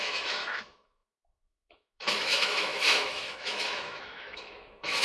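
Coiled dryer heating element and its sheet-metal heater pan being handled: scraping and rattling of metal, in a short stretch at the start and a longer one after a pause of about a second, with a single small tick in the pause.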